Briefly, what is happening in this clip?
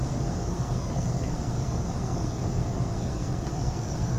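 Steady chorus of night insects, one constant high-pitched drone, over a low steady hum.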